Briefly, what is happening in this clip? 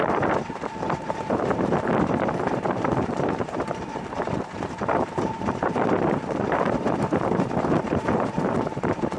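Hoofbeats of several harness horses trotting on a dirt track, a dense, irregular clatter, with wind buffeting the microphone as the camera moves along with them.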